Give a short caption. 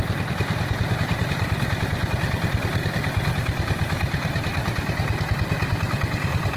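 Engine-driven rice threshing machine running steadily under load as rice sheaves are fed into it, its small engine chugging with a rapid, even beat.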